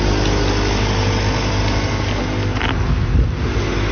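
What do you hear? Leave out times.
Motor vehicle engine running steadily, a low rumble with an even hum.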